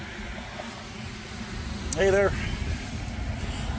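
Wind buffeting an outdoor microphone: a steady low rumble throughout, with a brief vocal sound a little after two seconds in.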